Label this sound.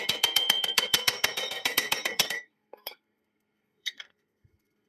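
welding arc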